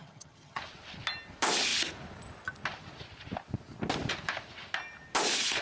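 Gunshots in an irregular string, four loud shots with fainter cracks between them. Some are followed by a brief high ring of steel targets being hit.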